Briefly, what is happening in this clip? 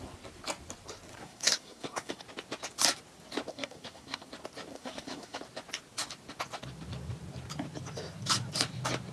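Close-up wet chewing and lip-smacking of oily mutton curry and rice eaten by hand, with many sharp mouth clicks.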